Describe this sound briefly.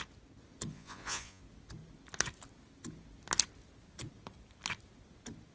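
Slime being handled.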